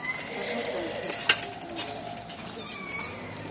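Birds chirping in the trees over quiet street ambience, with a single sharp click about a second in.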